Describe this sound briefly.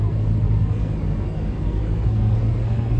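Steady low rumble of a Toyota Camry driving on wet city streets, with a faint hiss of tyres on the wet road above it.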